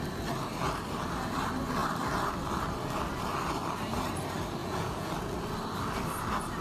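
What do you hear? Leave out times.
Steady rushing of a handheld butane torch flame held over cheese on a stone griddle, with roadside traffic noise underneath.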